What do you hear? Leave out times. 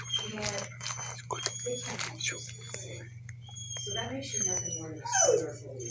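A dog moving about on its bed and nosing at toys, with small clicks and rustles, over soft background voices and a steady low hum.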